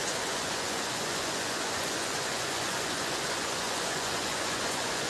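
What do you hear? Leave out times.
Heavy rain falling steadily, an even dense hiss with no thunder.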